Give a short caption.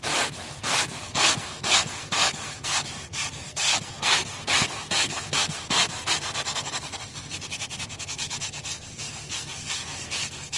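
Handheld leather-and-vinyl cleaning brush scrubbing a wet car seat.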